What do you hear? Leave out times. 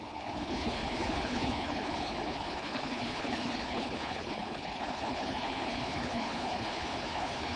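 Indian Railways express train passing at high speed.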